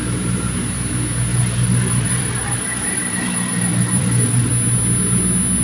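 Steady low electrical hum with a thin, high-pitched whine above it, slowly getting a little louder.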